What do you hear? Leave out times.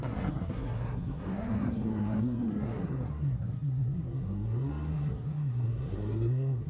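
Jet ski engine running at a steady high pitch at speed, with water splashing and slapping against the hull over the chop.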